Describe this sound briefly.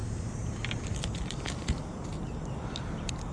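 Steady low outdoor rumble with scattered light clicks and taps.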